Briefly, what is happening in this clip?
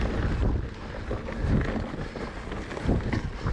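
Wind buffeting the microphone: a loud, uneven low rumble with a rushing hiss over it.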